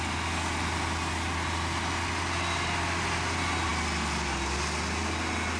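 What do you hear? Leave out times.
Heavy diesel engine of earthmoving machinery running steadily with a deep hum.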